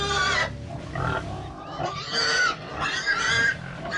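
Farm animals calling: a string of four or five short, high-pitched cries, one after another.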